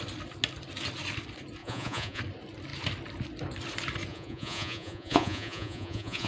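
Bare hand mixing oiled, spice-coated raw mango pieces in a steel bowl: faint, irregular rustling and squishing as the pieces are turned, with a couple of sharp clicks against the bowl.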